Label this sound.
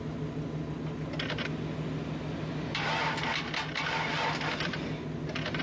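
truck engine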